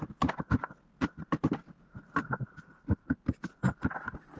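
Sharp wooden knocks and clatter, several a second and irregular, from firewood being handled and knocked about at a camp fire pit.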